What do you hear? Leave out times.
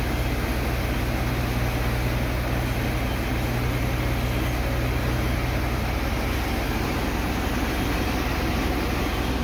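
Heavy engine driving the sand-unloading water pump, running steadily with a deep hum, under the rush of a strong water jet from the hose hitting wet sand.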